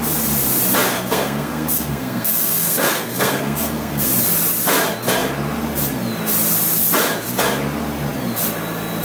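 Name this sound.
spray gun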